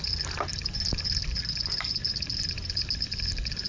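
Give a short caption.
Insects chirring steadily in one high, fast-pulsing band.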